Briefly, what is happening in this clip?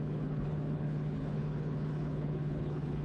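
Pro Truck race truck's engine at racing speed, heard from inside the cockpit.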